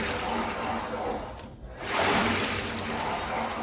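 Water rower's paddle churning the water in its tank: a steady swish that dips and swells again with a new stroke about two seconds in. There is no belt squeal: the belt assembly has been lubricated with WD-40.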